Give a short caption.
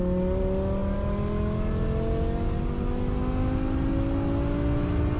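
BMW E60 M5's S85 V10 through a straight-piped exhaust, heard from inside the cabin while driving.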